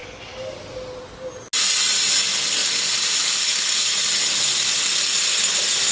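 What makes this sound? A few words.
hiss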